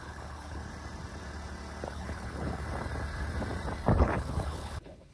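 Motorcycle riding along a road: steady engine and wind rumble on the microphone, with a brief louder buffet about four seconds in. The sound drops away suddenly near the end.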